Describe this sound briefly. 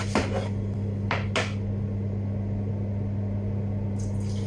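Cookware being handled on a glass cooktop: a brief scraping noise.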